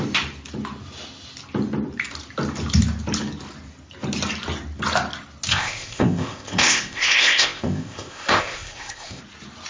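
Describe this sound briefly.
Water splashing and sloshing in a bathtub as a beagle puppy is washed by hand, coming in irregular bursts with a few sharp knocks.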